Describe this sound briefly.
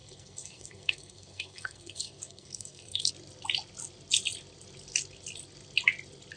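Tap water running from a gooseneck faucet into a ceramic basin and splashing as hands scrub soapy feet.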